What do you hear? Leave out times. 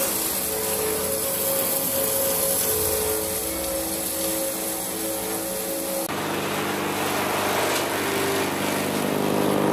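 Electric-motor-driven domestic flour mill (atta chakki) running steadily as it grinds grain into flour.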